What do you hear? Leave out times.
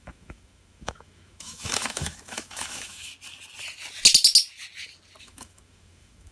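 A lovebird's short, high chirps and quick rising squeaks.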